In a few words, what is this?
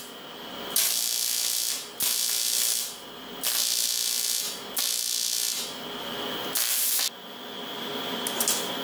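TIG welder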